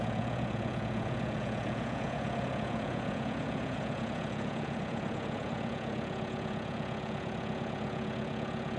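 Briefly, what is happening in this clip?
Takeuchi TL150 tracked skid steer loader's diesel engine running steadily under load while it works a bale grapple.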